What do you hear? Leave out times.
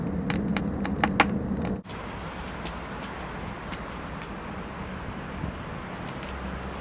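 Batch-box rocket burner firing hard: a steady rush of draw through the burner, with sharp crackles and pops from the burning wood.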